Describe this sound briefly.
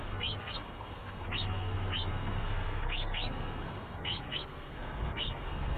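House finch fledgling's begging calls.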